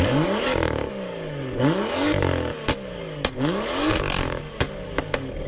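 BMW engines revved in a run of quick blips, each rising and falling in pitch, with several sharp cracks in the second half.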